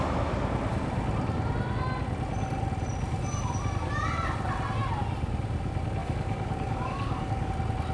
博愛里, Chenggong Township - the bus stop
The weather is very hot, Next to the bus stop, Traffic Sound, Small village
Zoom H2n MS +XY